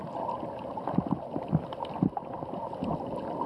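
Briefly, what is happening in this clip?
Shallow sea water sloshing and gurgling around an underwater camera, with scattered clicks and knocks. It grows choppier.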